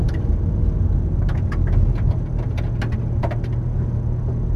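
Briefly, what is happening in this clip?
Car engine and tyre rumble heard from inside the cabin while driving.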